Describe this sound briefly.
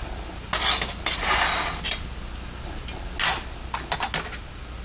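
Metal clinks, taps and scrapes from handling a lit brass spirit burner and its metal stove stand while putting the methanol flame out: scattered knocks.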